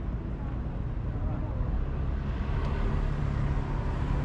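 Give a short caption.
Street traffic: a steady wash of cars and motor vehicles going by, with a heavy low rumble.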